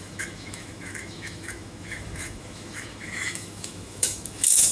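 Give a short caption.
Scissors snipping through thin, crinkly white cloth in a run of short snips.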